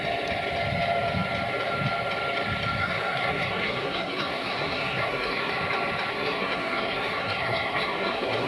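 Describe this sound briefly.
Diesel-hydraulic locomotive (CFR class LDH1250) hauling Talent DMU cars through the station at low speed, its engine running steadily.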